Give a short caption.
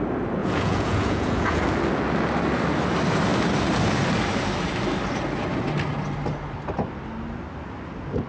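A car passing by.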